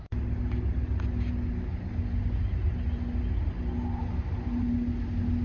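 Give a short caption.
Diesel freight locomotive engines running with a steady deep drone and a held hum, growing slowly louder as they approach.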